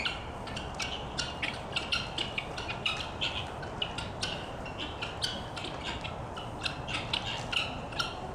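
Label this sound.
poultry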